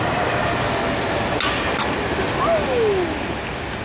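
Freestyle stunt scooter's wheels rolling on rough asphalt, then two sharp clacks less than half a second apart, about one and a half seconds in, as the scooter strikes the rail and comes down in a failed trick attempt. A short falling tone follows.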